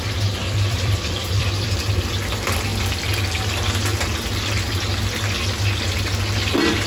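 Cauliflower florets sizzling steadily in hot oil in a kadai, over a steady low hum. A metal skimmer knocks against the pan once about two and a half seconds in and again, louder, near the end.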